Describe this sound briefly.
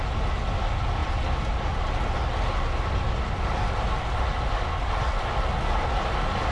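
Steady wind buffeting and rolling road noise from a bicycle ride, a continuous low rumble.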